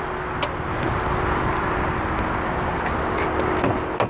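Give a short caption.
Steady rushing outdoor noise, like wind on the microphone.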